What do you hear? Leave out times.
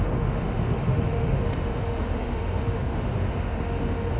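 EMD SD70I diesel-electric locomotive approaching at low speed.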